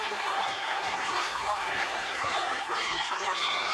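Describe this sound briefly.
Arena crowd shouting and cheering during a fight, many voices overlapping at a steady level.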